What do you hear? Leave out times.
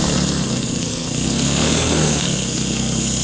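Engine of a radio-controlled Seagull Decathlon 120 tow plane droning, its pitch wavering and its loudness swelling and falling.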